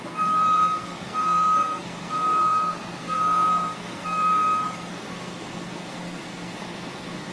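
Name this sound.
crane alarm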